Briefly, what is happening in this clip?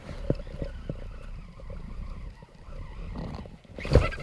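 Close handling noises of fishing tackle aboard a kayak.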